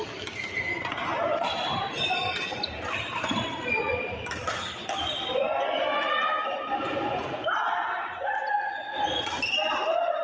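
Busy indoor badminton hall: players' and onlookers' voices echo through the large room, mixed with short squeaks of shoes on the court floor and sharp racket strikes on the shuttlecock.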